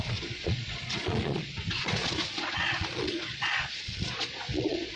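Domestic pigeons in a loft cooing, a few short repeated coos, with soft rustling and clicks from a pigeon being handled.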